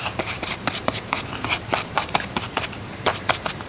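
Light, irregular taps and rustles of a VersaMark clear embossing ink pad being dabbed onto embossed cardstock, several taps a second.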